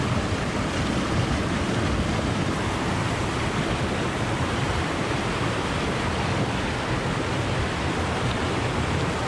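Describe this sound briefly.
Loud, steady rush of a mountain stream in spate, running high after a typhoon.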